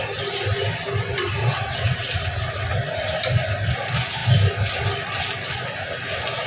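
Semolina pancake batter sizzling in a hot pan with a steady hiss, while a spatula scrapes and taps against the pan a few times as it loosens the pancake. A low hum runs underneath.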